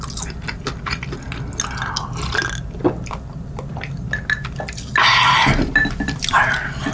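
Close-up mouth sounds of a person eating: soft chewing and swallowing, with gulps as she drinks an iced drink from a glass. About five seconds in comes a loud breathy sound, and a softer one about a second later.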